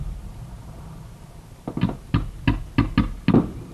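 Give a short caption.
Fireworks launching from the ground at close range.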